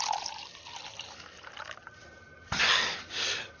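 Liquid poured into a glass, a measured drink, with a trickling hiss for the first couple of seconds. Near the end comes a louder rush of noise lasting about a second.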